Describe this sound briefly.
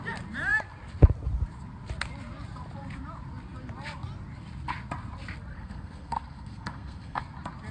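Outdoor handball court sounds: sharp smacks of a rubber handball against hands, the concrete wall and the pavement, three of them much louder than the rest and well apart, over low chatter of players and onlookers.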